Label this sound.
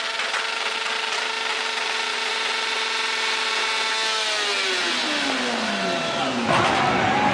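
motorcycle engine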